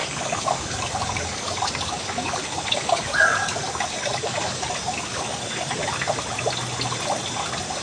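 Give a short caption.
Shallow stream flowing steadily over rocks, a continuous rushing and trickling of water.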